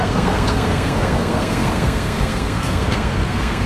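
Outdoor street ambience: a steady low rumble of traffic, with indistinct voices talking in the background.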